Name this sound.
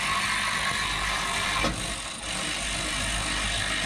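air ratchet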